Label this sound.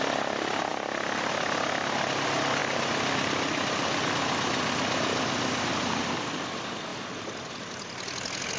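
aircraft engine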